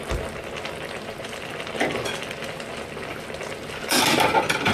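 A tabletop pan of braised aged kimchi and pork simmering faintly with a soft sizzle. A little after four seconds in, a short burst of sharp knocks and clatter close to the microphone drowns it out.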